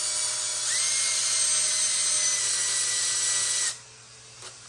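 Makita cordless drill spinning the threaded screw of a valve spring compressor, backing it out to let the valve spring up onto its freshly set locks. The motor runs steadily, speeds up about a second in and stops short about four seconds in, followed by a light click or two.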